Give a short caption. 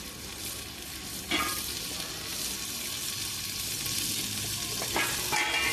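Peas cooking in an aluminium pot over a wood fire, a steady sizzle with a few clinks of a steel spoon against the pot.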